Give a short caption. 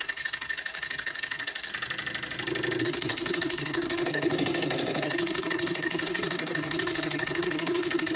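Homemade two-syringe Stirling engine running fast, around 750 rpm: a steady, rapid mechanical whirr from its glass-syringe pistons, connecting rods and flywheel, whose tone shifts a few times.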